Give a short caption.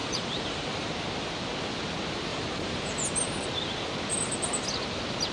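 Waterfall rushing: a loud, steady noise of falling water.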